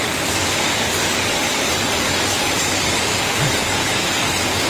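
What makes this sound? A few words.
rain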